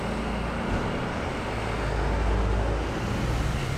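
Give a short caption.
Car engines on a city street as cars drive past one after another.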